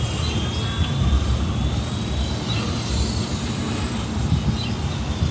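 Electric Honeybee FP fixed-pitch RC helicopter in flight: a thin, high motor whine that wavers up and down in pitch as the throttle changes, over a steady low rumble.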